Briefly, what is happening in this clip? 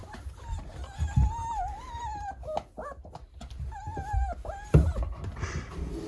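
Young canid whining: several long, high-pitched, wavering whines and a few short squeaks, with some soft low thumps.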